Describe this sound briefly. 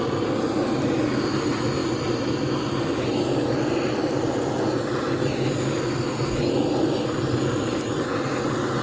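Butane canister blowtorch burning with a steady hiss as its flame is held into a firebox to light the wood fire under a pyrolysis retort.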